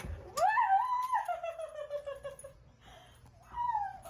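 A woman's high-pitched excited squeal, held for about two seconds and falling slowly in pitch, then a shorter squeal near the end.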